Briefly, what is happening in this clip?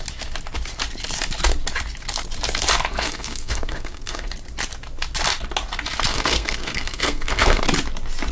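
Foil wrapper of a trading-card pack crinkling and tearing as gloved hands open it, in many irregular small crackles, with cards handled.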